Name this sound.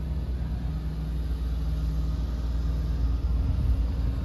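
diesel train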